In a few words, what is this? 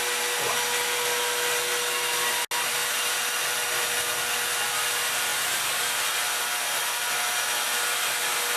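CNC router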